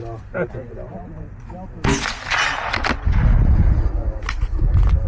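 Bolt of a scoped bolt-action precision rifle worked with short metallic clicks, then one loud rifle shot about two seconds in that rings out for about a second. A few more clicks and low rumbling handling noise follow near the end.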